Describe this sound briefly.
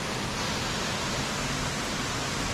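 Waterfall pouring, a steady, loud rush of falling water that doesn't change.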